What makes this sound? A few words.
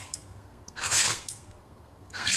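dog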